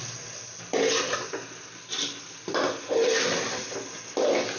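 A metal spoon scraping and stirring fried okra through thick masala in a metal pot, in several strokes that each start sharply and fade, with a faint sizzle of the frying masala between them.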